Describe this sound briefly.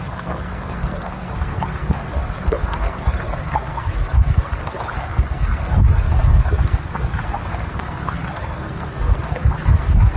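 A shallow river running steadily over stones.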